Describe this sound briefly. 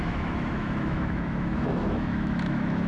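Loud wind buffeting the microphone as a Dualtron Thunder 2 electric scooter is ridden at speed.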